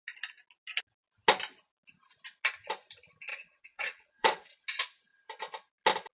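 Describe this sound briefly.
Irregular clicks, clinks and knocks of steel parts being handled as red wheels are fitted to a steel square-tube frame, with a few heavier, deeper knocks as the frame is moved about on the workbench.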